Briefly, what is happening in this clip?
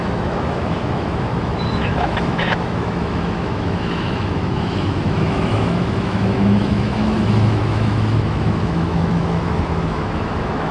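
Federal STH-10 fire siren holding a steady tone, faint under a broad rumble of traffic.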